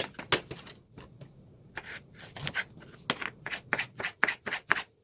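Knife chopping nopal cactus paddles into strips on a wooden cutting board: a run of crisp, irregular strokes a few a second, with a short pause about a second in.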